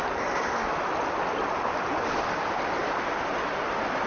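Small creek's water running steadily over a rocky riffle, an even rushing with no change.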